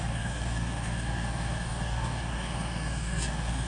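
Class 222 Meridian diesel multiple unit running slowly into the station. Its underfloor diesel engines give a steady low drone that grows a little louder as it nears, with a few light clicks over it.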